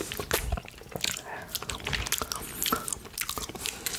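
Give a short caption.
Close-miked wet mouth sounds of licking and sucking a candy cane: a dense, uneven run of sharp clicks and smacks.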